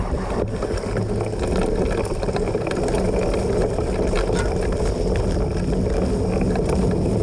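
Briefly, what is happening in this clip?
Steady loud rumble of a cyclocross bike being ridden over rough ground.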